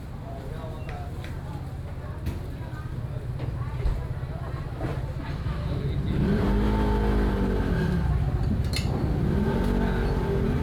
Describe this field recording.
Walking through the market, Traffic Sound